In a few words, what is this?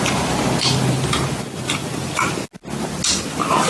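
chewing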